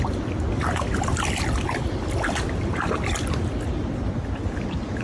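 Schipperke dog wading and paddling in shallow water: a run of small splashes and sloshes, thickest between about one and three and a half seconds in, over a steady low rumble.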